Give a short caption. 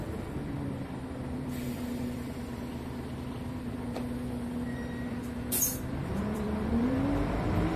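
Renault R312 city bus's diesel engine heard from on board.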